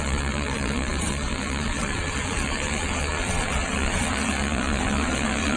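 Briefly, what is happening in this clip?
Vehicle engines idling steadily: a constant low rumble with a steady hum running through it.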